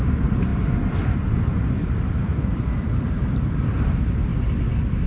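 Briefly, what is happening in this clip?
A steady low rumble with no clear pitch.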